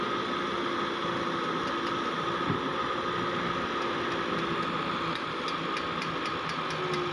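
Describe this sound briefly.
Wheeled Hitachi excavator's diesel engine running steadily as it digs and loads, its pitch shifting a little from time to time as the hydraulics take load, with a steady whine over it.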